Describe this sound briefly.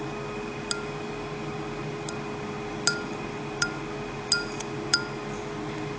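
Steel dental explorer probing a dark decay cavity in a 3D-printed model molar, its tip ticking against the hard printed tooth: about seven sharp little clicks at irregular intervals.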